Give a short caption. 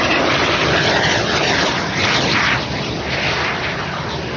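Aermacchi MB-339 jet trainers of the Frecce Tricolori flying past, their single Viper turbojets heard as a loud jet rush.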